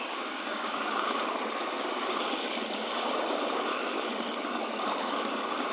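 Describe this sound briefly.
Model train rolling along its track behind a model DSB diesel locomotive, a steady rolling noise of wheels and running gear picked up by a microphone riding on a wagon of the train.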